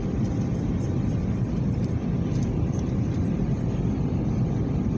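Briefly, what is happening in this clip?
Airliner cabin noise in flight: a steady, dense low rumble of the engines and airflow heard from inside the cabin.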